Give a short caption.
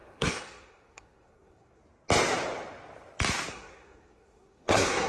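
Consumer aerial fireworks shells bursting overhead.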